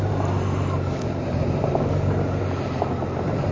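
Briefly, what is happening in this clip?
Honda Gold Wing's flat-six engine running at low, steady revs while the motorcycle rolls along a rough gravel lane.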